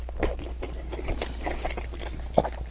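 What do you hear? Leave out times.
Close-up chewing of a bite of a Whopper burger: crunching and many small wet mouth clicks.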